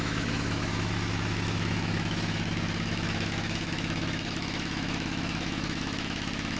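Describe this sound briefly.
Sawmill machinery running steadily: a continuous motor drone with a strong low hum and a hiss above it, the pitch drifting slightly but never stopping.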